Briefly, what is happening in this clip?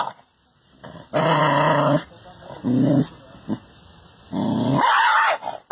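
A dog barking and yipping, a long string of short calls in runs, with a couple of brief pauses.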